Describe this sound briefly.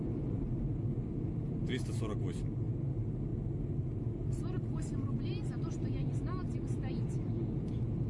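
Steady low rumble of a car's engine and tyres heard inside the cabin while driving.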